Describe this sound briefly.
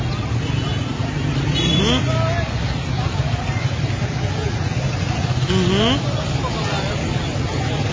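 Street noise: motorcycle engines running in a steady low rumble under crowd chatter.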